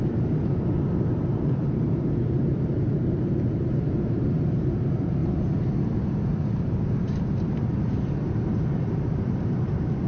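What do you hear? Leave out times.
Steady low cabin noise of a Boeing 787-9 Dreamliner in flight, heard inside the cabin: the even rush of its engines and the airflow over the fuselage.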